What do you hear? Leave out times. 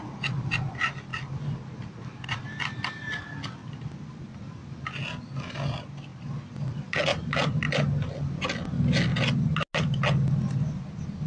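A plastic spatula scrapes and taps in irregular strokes against a clay plate and a small nonstick frying pan as chopped shallots and garlic are pushed into the pan.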